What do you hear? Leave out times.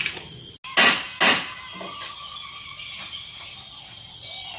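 Sharp snaps and knocks, scattered and irregular, as cassava roots are broken off a freshly dug stem clump.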